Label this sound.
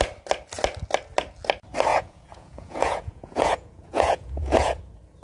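knife chopping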